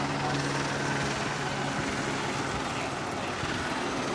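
A steady low engine drone, fading slightly after about two seconds, over the general noise of a street crowd.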